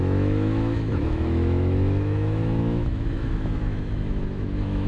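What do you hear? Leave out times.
Suzuki V-Strom 1000 XT's 1037 cc 90-degree V-twin through an Akrapovic exhaust, pulling up through the gears.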